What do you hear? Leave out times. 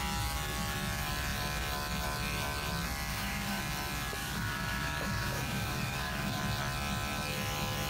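Andis five-speed electric dog clipper running with a steady buzz as it shaves a matted coat down close to the skin.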